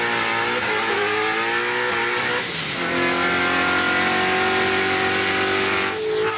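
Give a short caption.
Ford Mustang RTR drift car's V8 engine revving hard, its pitch rising and falling repeatedly as it is driven sideways, with tyre squeal. The sound jumps abruptly a few times between shots.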